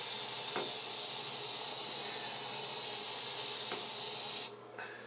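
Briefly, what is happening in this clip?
Aerosol can of Raid ant spray hissing in two long sprays.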